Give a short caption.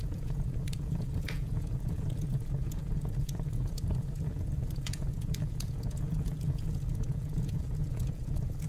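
Wood fire burning, a steady low rumble with scattered crackles and pops.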